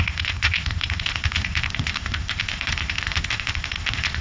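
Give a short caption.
YUNZII B75 gasket-mount mechanical keyboard, with LEOBOG Graywood V3 linear switches, a PC plate and double-shot ABS keycaps, being typed on. A few single keystrokes come first.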